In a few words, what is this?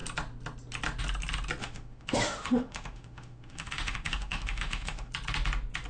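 computer keyboard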